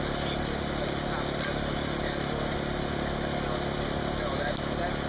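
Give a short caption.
A steady low engine hum, with indistinct voices of people talking over it.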